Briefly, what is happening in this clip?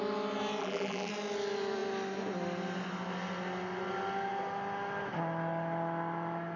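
Race pickup truck engines running hard at racing speed. The pitch dips and climbs as they lift off and get back on the throttle, and it jumps sharply several times at the gear changes.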